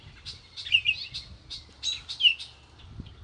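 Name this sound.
songbirds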